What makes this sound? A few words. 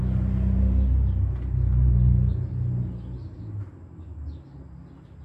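vehicle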